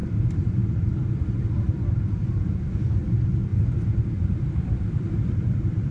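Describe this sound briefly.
Steady low rumble of a Boeing 777-200ER's cabin on final approach: Rolls-Royce Trent engines and air rushing past the wing with its flaps lowered, heard from a seat behind the wing.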